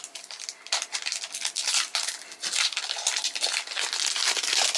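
Crinkling of a Pokémon trading-card booster pack's foil wrapper as it is handled and torn open, in quick, uneven crackles.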